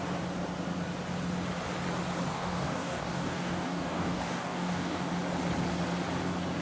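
Caterpillar 6015B hydraulic mining excavator's diesel engine running steadily under load, a constant low drone.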